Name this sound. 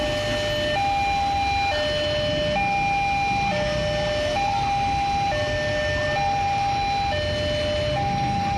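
level crossing alarm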